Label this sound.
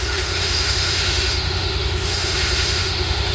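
angle grinder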